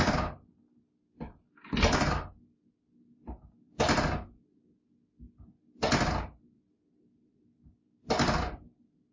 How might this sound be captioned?
Office chair lever on adjustable chair
Chair, Lever, Office